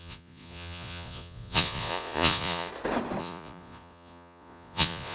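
Three shotgun shots at flushing ducks: two quick shots about two-thirds of a second apart, then a third about two and a half seconds later.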